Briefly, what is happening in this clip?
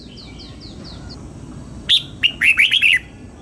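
Red-whiskered bulbul singing.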